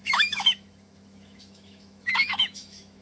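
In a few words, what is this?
parrot chick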